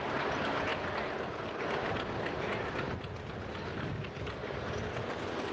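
Super stock pulling tractor's engine running steadily at the end of the track.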